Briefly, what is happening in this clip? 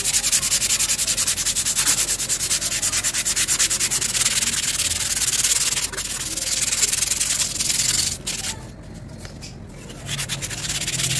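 Sandpaper, a piece cut from a sanding belt, rubbed by hand back and forth over a painted RC plane wing to sand the paint back, making a steady scratchy hiss that breaks off briefly several times.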